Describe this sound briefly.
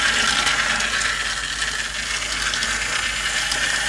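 Battery-powered plastic toy race track running, its motor and gears giving a steady ratcheting clatter as a small plastic toy car laps the track.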